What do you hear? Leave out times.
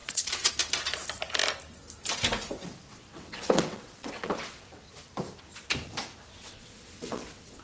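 Jewellery and small trinkets clinking and clicking as they are handled and set down on a table, in a run of light taps.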